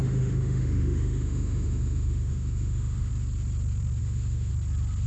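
Steady low mechanical hum, like an engine or motor running at an even speed, with a faint steady high tone above it.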